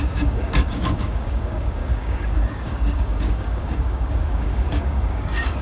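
Carbide point of a blade-marking jig scraping along the edge of a steel chef knife blank, scoring a centre line, in several short scrapes, the strongest about five seconds in. A low steady hum runs underneath.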